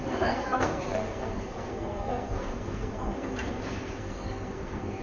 Sounds in main corridor of the Royal Hallamshire Hospital in Sheffield near main lifts.